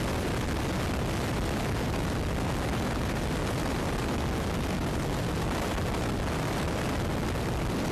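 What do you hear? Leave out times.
Loud wind rushing over the microphone.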